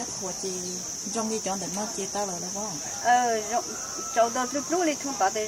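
Steady, high-pitched insect chirring runs throughout, with people talking over it, most loudly in the second half.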